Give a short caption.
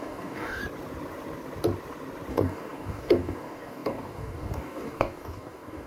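Hardback children's books handled and shifted in a cardboard box: a series of irregular knocks and taps of board covers against each other.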